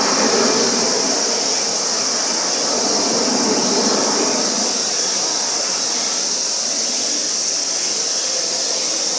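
Steady high-pitched chirring of crickets, over a faint broad rumble from a jet airliner passing overhead.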